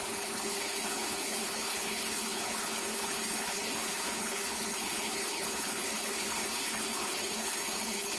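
Metal lathe running at speed while turning an offset workpiece in a 4-jaw chuck, the tool cutting and throwing off swarf: a steady hum with a steady whine over the cutting noise. The offset weight leaves the chuck out of balance, so the machine shakes as it runs.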